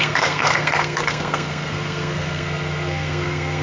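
Steady low electrical hum of several even tones, mains hum through the public-address system, following a few short clicks and crackles in the first second and a half.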